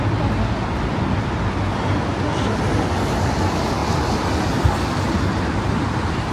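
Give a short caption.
Steady city street traffic on a rain-wet road.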